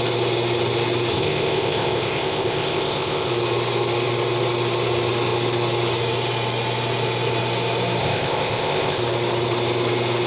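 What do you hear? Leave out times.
Grizzly G0602 lathe spindle spinning up with a short rising whine.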